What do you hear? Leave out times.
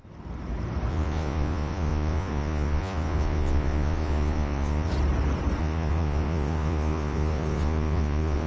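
Low steady rumble of an approaching SMU-class electric train, still some distance off.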